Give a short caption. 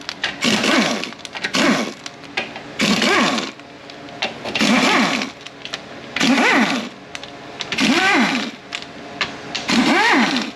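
Pneumatic air ratchet spinning out the 8 mm bolts of a transmission oil pan.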